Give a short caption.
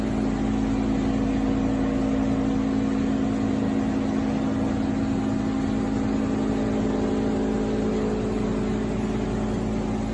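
QD-600SA copper wire granulator recycling line running: a steady mechanical hum of electric motors, conveyors and a vibrating separator table over a constant hiss of noise.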